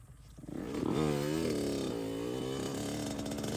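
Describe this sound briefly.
2001 Honda CR80 two-stroke dirt bike engine revving in short throttle bursts, its pitch rising and falling.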